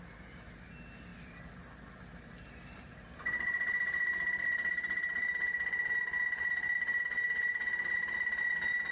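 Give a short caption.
Borehole drilling rig's engine running at a moderate level.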